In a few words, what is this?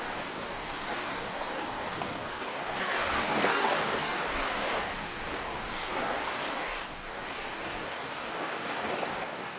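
waves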